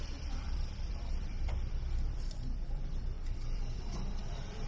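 Steady low rumble and hiss of outdoor street ambience, with one faint click about one and a half seconds in.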